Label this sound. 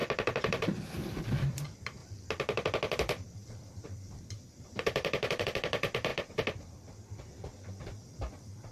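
spatula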